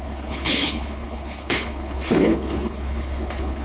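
Handling sounds as the picosecond laser handpiece and its hose are taken up: a rustle, a sharp click and a short knock with rustling, one after another, over the steady low hum of the laser unit's cooling fans.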